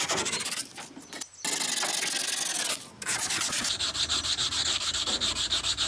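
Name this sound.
sanding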